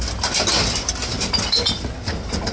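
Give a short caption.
Empty plastic water bottles and drink cans being handled in a plastic recycling bin, clattering and crinkling in irregular knocks and clinks.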